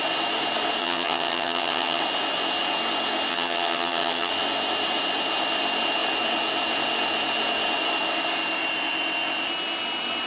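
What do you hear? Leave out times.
Electric stand mixer beating eggs and sugar at speed.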